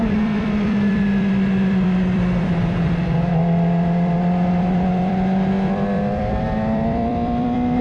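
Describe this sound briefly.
Motorcycle engine running under way, its pitch rising and falling with speed.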